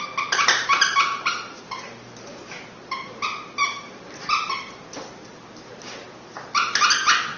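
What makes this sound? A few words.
squeaky toy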